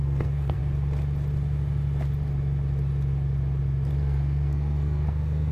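Engine of a 2015 Honda Gold Wing GL1800, a flat-six, running steadily as the motorcycle cruises, heard as a steady low hum. A couple of faint clicks come about half a second in.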